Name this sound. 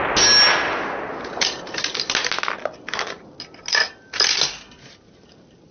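rifle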